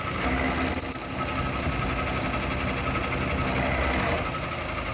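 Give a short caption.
A workshop power tool's motor running steadily with a constant hum, with irregular louder moments as it works the metal.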